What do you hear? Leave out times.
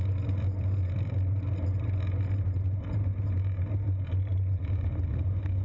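Loud, steady low rumble of wind and road vibration on a seat-post-mounted GoPro Hero 2 on a moving bicycle, with a few faint knocks from bumps in the road.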